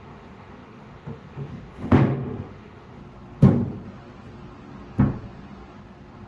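Large MDF panels knocked and set down on a desk carcass: a few light taps, then three sharp thumps about a second and a half apart, the first trailing off in a short scrape.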